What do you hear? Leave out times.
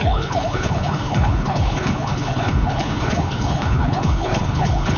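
A siren yelping.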